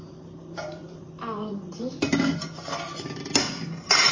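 Dishes and cutlery clattering and clinking as kitchen things are handled, with sharp knocks about halfway through and the loudest clatter near the end.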